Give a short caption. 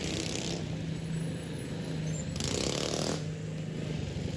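Mini bike engines.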